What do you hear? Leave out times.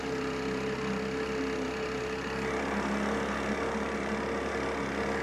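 Veterok-12 two-stroke outboard motor running steadily at speed, driving the boat.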